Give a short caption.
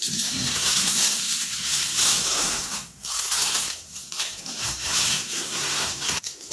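Knife crunching through crisp baked puff pastry: a few short crackling cuts.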